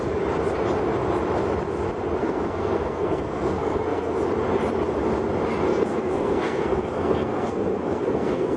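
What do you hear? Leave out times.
Inside a moving metro train car: the steady, loud rumble of the running train, with a few faint clicks from the wheels on the rails.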